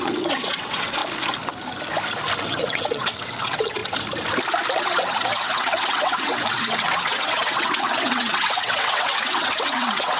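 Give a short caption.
Water pouring steadily from a bamboo pipe into a plastic basin, with splashing as pumpkin seeds are rubbed and rinsed by hand in a woven bamboo basket.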